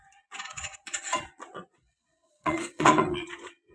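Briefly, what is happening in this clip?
Metal clinks and clanks of a tractor clutch pressure-plate assembly and steel tools being handled while the clutch is fitted on the flywheel. They come in two bursts of sharp knocks with a short ring.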